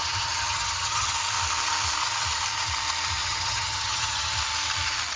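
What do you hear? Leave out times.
Electric drive motors and gears of a homemade battery-powered four-wheel-drive RC truck spinning the front and rear wheels freely in the air, a loud high whir.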